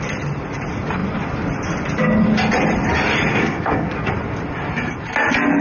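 Footsteps clanking on the steel stairs of a fire tower during a climb: irregular metallic knocks, with two louder clangs that ring briefly, about two seconds in and near the end.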